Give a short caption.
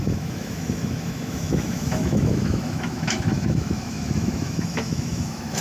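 JCB 3DX backhoe loader's diesel engine running under hydraulic load while the backhoe digs, its note rising and falling with each dig and swing. A few sharp clanks and scrapes come from the steel bucket striking stones.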